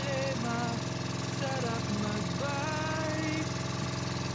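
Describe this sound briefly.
Small engine of a wooden outrigger boat running steadily at constant speed, with voices talking over it.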